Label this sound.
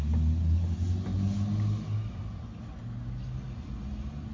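vehicle engine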